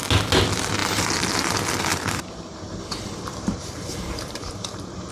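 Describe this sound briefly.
Pot of water at a rolling boil, a steady crackling hiss.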